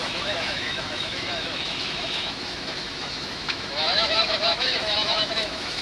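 Steady low rumble of a running engine, with people talking in the background from about four seconds in.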